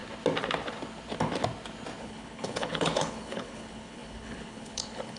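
Small plastic clicks and rattles in short clusters, about a second apart, as a window-switch cable and its connector are pressed into the plastic clip holders on the back of a Tesla Model 3 door panel. The clicks fade to a few faint ones near the end.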